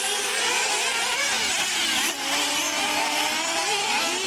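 Several nitro RC buggies' small two-stroke glow engines revving at once, many high whining pitches rising and falling over each other as the cars throttle up and brake around the track.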